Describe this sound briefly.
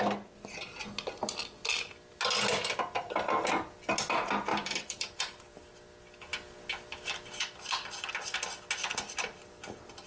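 Hands fitting a metal passenger foot-peg bracket and its bolt onto a motorcycle frame: scattered clicks, clinks and knocks of metal on metal, with a few longer scraping stretches. A faint steady hum runs underneath.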